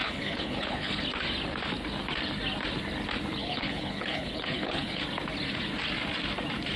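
Light, irregular footsteps, about two a second, thinning out after about five seconds, over the steady hiss of an old film soundtrack.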